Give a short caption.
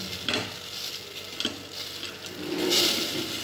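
Wet pieces of slate pencil clattering and scraping against a steel bowl as they are stirred with a utensil.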